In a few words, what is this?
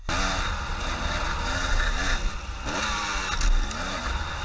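motorcycle engine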